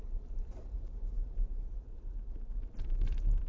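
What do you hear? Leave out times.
Inside a vehicle's cabin while driving on a dirt road: a steady low rumble of the engine and tyres.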